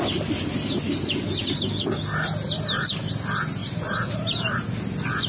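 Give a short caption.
A flock of young chickens, under a month old, peeping as they forage: many short high chirps.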